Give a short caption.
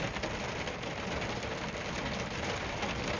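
Hail and rain drumming steadily and densely on a truck's windshield and cab, heard from inside the cab while driving through an intense hailstorm.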